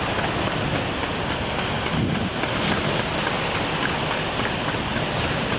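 Griffon 12000TD hovercraft's engines and lift fans running while it sits on the pad: a loud, steady rush of air with no clear engine note.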